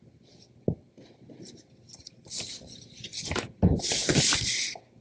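Sheets of paper rustling as they are handled, a few light rustles and then a denser rustle lasting about a second, after a single soft tap about a second in.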